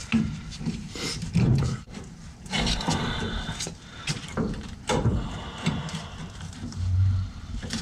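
Gloved hands working metal steering-linkage parts around a Jeep's steering bell crank: scattered light knocks and clicks, with a stretch of scraping rub about two and a half seconds in.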